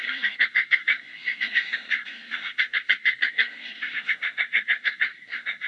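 Great blue heron nestlings begging for food from a parent: a fast run of harsh clacking calls, about seven a second, in several bouts with short pauses.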